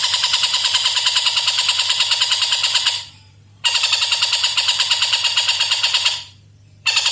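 Oriental dollarbird (tengkek buto) giving its long, rapid, harsh cackling call at about seven notes a second. It breaks off briefly twice and starts again.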